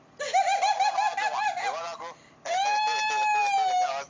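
A woman's high-pitched wordless vocalising, rapidly fluttering for about two seconds, then one long drawn-out note that sinks slightly at the end.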